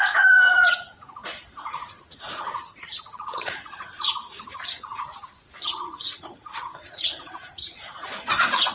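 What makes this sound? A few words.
rooster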